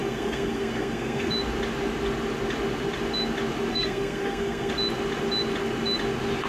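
Short, high single-tone beeps from a photocopier's touchscreen as its keys are pressed, about eight of them at uneven intervals, with one click near the end. A steady low hum runs underneath.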